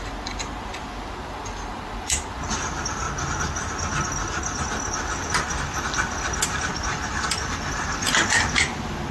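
Hobby servo motors of a 3D-printed four-track crawler whirring faintly as its legs fold it down from high to low stance, with sharp plastic clicks scattered through, several in quick succession near the end.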